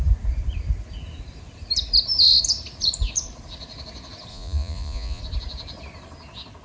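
Wind gusting on the microphone as a low rumble, loudest at the start and again about five seconds in, with birds calling: a burst of chirps about two seconds in and a fine rapid trill after it. The sound fades out near the end.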